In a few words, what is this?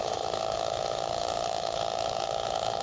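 chainsaw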